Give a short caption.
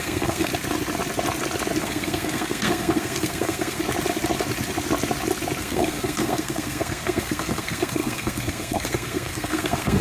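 Cream sauce simmering and bubbling in a skillet on the stove, a steady hiss, as a spoon stirs it and clinks against the pan a few times.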